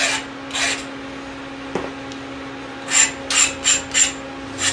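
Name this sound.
rubbing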